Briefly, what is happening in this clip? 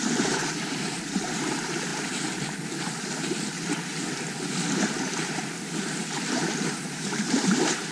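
Small waves washing onto the shore, with wind noise on the microphone.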